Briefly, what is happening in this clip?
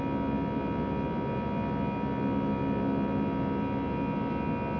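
Airbus A320-214 cabin noise while climbing after take-off: the CFM56-5B turbofan engines running steadily over a low rush of air.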